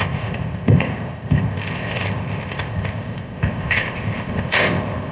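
Adhesive tape runner drawn in strokes along the back of a cardstock mat, giving light rasping runs and small clicks, with a couple of sharper clicks near the end. Stiff cardstock rustles as it is handled.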